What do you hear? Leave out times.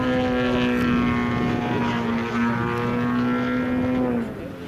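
Radio-controlled model airplane's motor and propeller in flight, a steady buzzing drone that swells and fades as the plane moves about the sky.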